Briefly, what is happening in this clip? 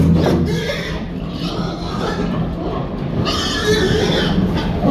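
A crowded group of pigs grunting and squealing in repeated short outbursts.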